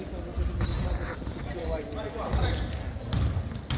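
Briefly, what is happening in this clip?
Voices talking indistinctly in a large room, with scattered knocks and thumps.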